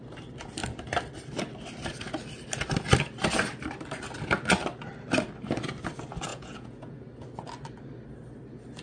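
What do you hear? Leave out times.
Scattered light clicks and rustles.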